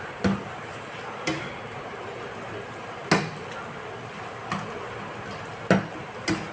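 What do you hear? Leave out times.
A slotted spatula knocking and scraping against a nonstick frying pan as sweet potato leaves and garlic are stir-fried. There are about eight irregular knocks over a steady low hiss.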